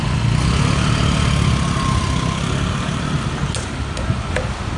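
A motorbike passing close by with its engine running, a low rumble with a faint whine that eases off after two or three seconds. A few sharp clicks follow in the second half.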